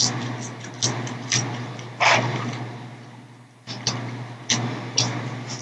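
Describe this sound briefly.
Soft mouth sounds of someone eating French fries: scattered small clicks and smacks of chewing.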